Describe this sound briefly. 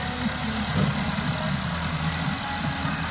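Massey Ferguson 385 tractor's four-cylinder diesel engine running under load as it pulls a trolley heaped with soil, its low note wavering steadily.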